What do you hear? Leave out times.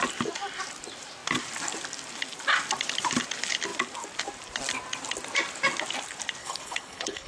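A hand kneading raw quail in a thick, wet masala marinade on a steel plate.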